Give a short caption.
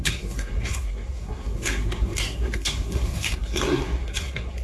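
Close-miked chewing: a man eating a mouthful of rice by hand, with many short wet mouth clicks and smacks.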